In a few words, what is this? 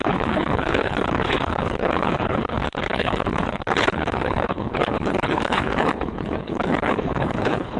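wind noise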